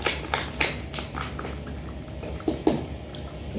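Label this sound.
spoon and can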